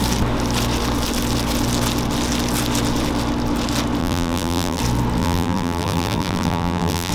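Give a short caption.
Kitchen work noise over a steady machine hum: scattered clicks, crackling and crunching from handling food and utensils.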